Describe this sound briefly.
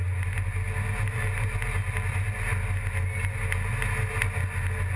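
A steady, unchanging engine drone with a strong low hum.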